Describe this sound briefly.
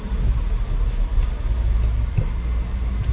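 A steady low rumble, with a handful of light clicks and taps from tools handling the phone during disassembly.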